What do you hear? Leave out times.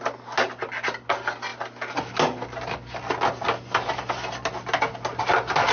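Hands handling and opening a small cardboard box of makeup sponges: irregular scraping, rubbing and clicking of the cardboard.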